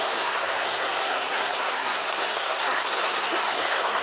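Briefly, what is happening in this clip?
Shallow river running over rocks: a steady, even rush of water.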